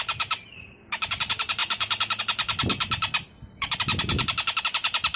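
Oriental dollarbird (tengkek buto) giving its harsh, rasping chatter: a fast run of identical notes, about ten a second, that breaks off twice for about half a second and resumes.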